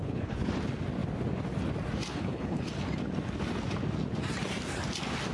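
Wind buffeting the microphone on a small sailboat under sail, with the rush of choppy water around the boat, surging in brief gusts.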